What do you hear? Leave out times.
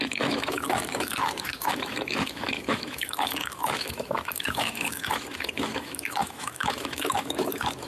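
Close-miked biting and chewing of raw coconut worms (palm weevil larvae) in fish sauce: a dense, continuous run of short mouth clicks and smacks.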